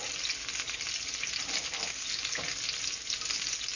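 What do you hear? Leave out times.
Ground-beef seekh kebabs sizzling in a frying pan, nearly cooked through, with scattered sharp clicks over the steady sizzle.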